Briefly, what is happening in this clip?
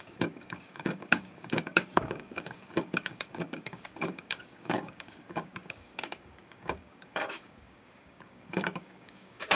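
Bandai Cooking Puchi plastic toy noodle press being fitted together and worked by hand, making irregular hard plastic clicks and knocks, some in quick runs.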